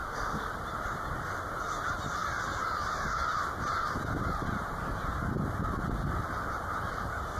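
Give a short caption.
A large flock of crows cawing as they fly in overhead: a dense, continuous chorus of many overlapping calls. Low thumps run underneath.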